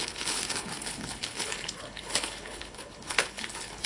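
Thin clear plastic zip-lock bag crinkling as it is handled and a brooch is slid out of it, with a couple of sharper crackles in the second half.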